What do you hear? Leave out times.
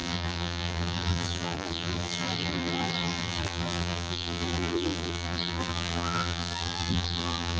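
A flock of black shamil pigeons cooing low, with a few sharp wing flaps and clicks as birds shift about.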